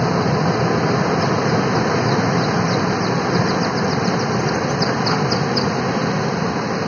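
Steady rushing of surf breaking on a beach below, heard from high above. From about a second in, a quick run of short, high chirps sounds over it for about four seconds.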